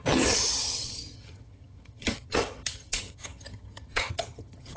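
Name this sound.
camera handle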